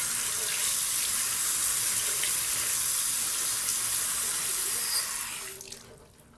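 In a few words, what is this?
water tap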